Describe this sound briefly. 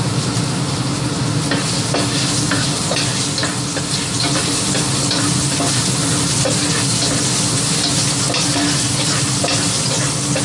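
Oil sizzling in a wok with sliced aromatics frying in it, a steady hiss.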